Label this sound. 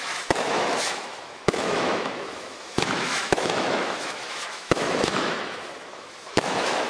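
firework cake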